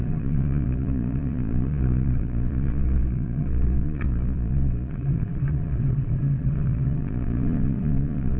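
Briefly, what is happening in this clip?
Side-by-side UTV engine running steadily under light load as it drives a rough, muddy dirt trail, a constant low drone without big revs.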